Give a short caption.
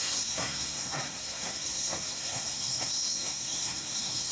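Steam locomotive 41241, an LMS Ivatt Class 2MT 2-6-2 tank engine, blowing off steam at its safety valves: a loud, steady hiss with a few sharp knocks.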